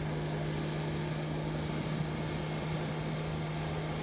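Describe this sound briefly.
Euclid TC-12 crawler dozer's twin Detroit Diesel 6-71 two-stroke engines running hard as the dozer pushes dirt with its blade.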